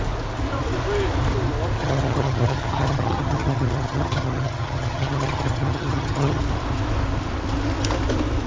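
Steady low wind rumble on the microphone of a camera mounted on a moving road bicycle, with a faint hum of tyres on the road.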